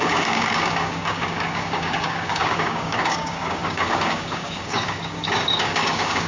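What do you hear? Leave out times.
Tracked excavator's diesel engine running with a steady low hum, and sharp knocks and cracks as the bucket grips and works a tree stump.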